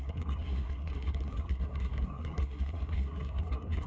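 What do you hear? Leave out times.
Steady rumble of wind buffeting the microphone of an action camera on a moving road bike, with an even hiss above it.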